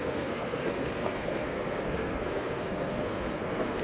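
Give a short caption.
River water rushing in a steady, even flow.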